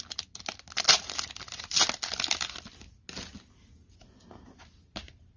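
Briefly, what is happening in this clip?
Wrapper of a hockey card pack torn open and crinkled.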